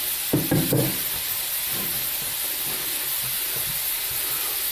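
Dough being handled and pressed on a wooden board: a quick cluster of dull knocks about a second in, then a steady faint hiss.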